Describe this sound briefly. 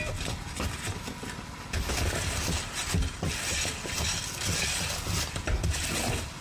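Roofers working on a shingle roof: many irregular sharp knocks and pops from nailing and handling shingles, over a steady engine hum.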